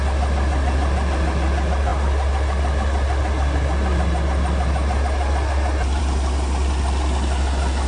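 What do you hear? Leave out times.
New Holland combine harvester running steadily with its unloading auger discharging grain, a loud continuous low engine drone under machinery rattle.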